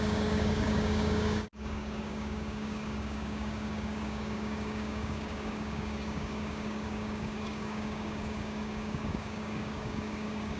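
Steady hum of an idling car engine, with a brief drop-out about one and a half seconds in.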